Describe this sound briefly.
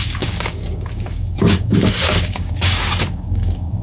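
A padded kraft-paper mailer being handled and cut open with scissors: crinkling and rustling paper, scissor cuts and tearing, with a few sharp knocks.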